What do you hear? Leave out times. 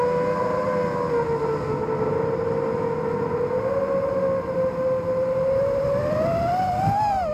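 FPV racing quadcopter's brushless motors and propellers whining steadily.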